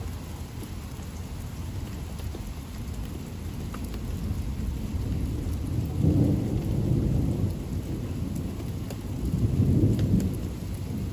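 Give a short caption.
Steady rain falling through a thunderstorm, with low rumbles of thunder.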